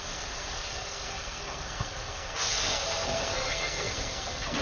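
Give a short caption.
Osaka Municipal Subway 66 series car standing still.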